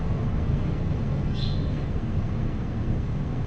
hinterhof, eine baustelle, wind, in der ferne eine demo
a courtyard, a construction site, wind, a union's demonstration in the far
Berlin, Germany, 25 April 2015, 16:12